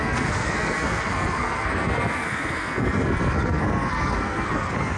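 Wind buffeting the microphone in uneven low rumbles, heaviest in a gust about two and a half seconds in, over a steady rushing background noise.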